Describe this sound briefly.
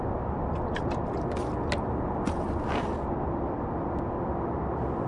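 Aluminium beer cans clicking and knocking together as they are packed into a canvas tote bag.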